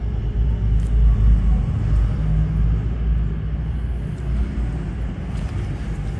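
A low steady background rumble, with a few faint light clicks.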